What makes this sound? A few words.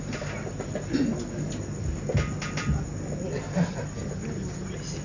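cricket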